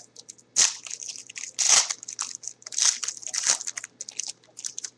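Foil trading-card pack wrapper being torn open and crinkled by hand: a run of crackling rustles, loudest in clusters about one, two and three seconds in.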